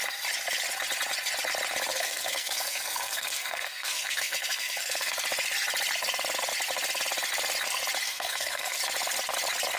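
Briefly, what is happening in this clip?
Canister vacuum cleaner running, its hose nozzle sucking and scraping over fabric sofa cushions: a steady hiss.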